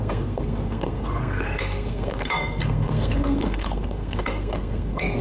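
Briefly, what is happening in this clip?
Metal spoon and fork clinking and scraping against a ceramic plate while mixing rice, with close-up chewing and mouth sounds of eating.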